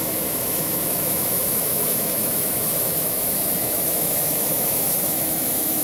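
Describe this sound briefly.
Johnston mechanical street sweeper working: engine and suction running with a loud, steady hum and hiss while its rotating side brush sweeps along the gutter.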